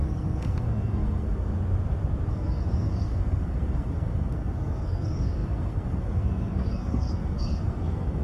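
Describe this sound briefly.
Steady low rumble of distant city traffic.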